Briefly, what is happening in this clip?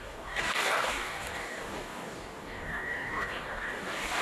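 Gulls calling over the sea: a busy stream of short cries.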